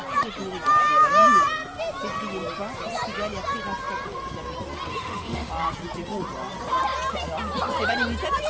Champs à Nabord - la cour
Cornimont, France, February 2013